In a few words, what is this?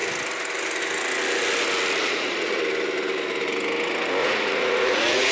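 small engine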